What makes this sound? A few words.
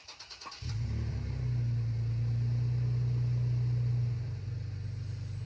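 truck engine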